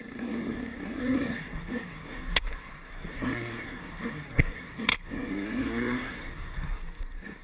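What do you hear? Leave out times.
Enduro dirt bike engine revving up and easing off again and again as the bike is ridden hard, heard from the rider's helmet.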